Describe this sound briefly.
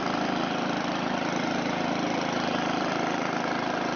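Ariens 32-inch snowblower's 12 hp engine running steadily while the impeller throws snow out of the chute.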